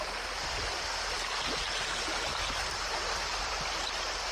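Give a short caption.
Shallow creek water flowing over stones: a steady rush.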